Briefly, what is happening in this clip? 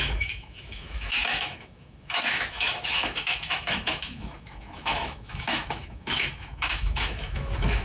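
Hard plastic Playmobil track pieces and level-crossing parts being handled and snapped together: irregular clicks, taps and rattles of plastic on plastic.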